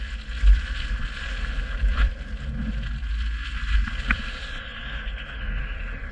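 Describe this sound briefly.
Land Rover Freelander 2 driving slowly over rough dirt and mud tracks on General Grabber AT3 all-terrain tyres: a steady low wind rumble on the body-mounted microphone over tyre and track noise, with a few knocks as the wheel goes over bumps.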